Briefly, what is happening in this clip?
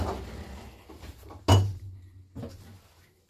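Several knocks and clunks with rustling between them, as of someone moving about and handling things in a small enclosed cab.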